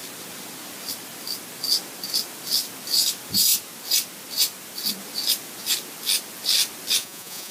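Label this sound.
safety razor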